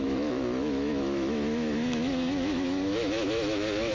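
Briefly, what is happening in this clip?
Off-road dirt bike engine, heard from a helmet-mounted camera, revving up and down with the throttle.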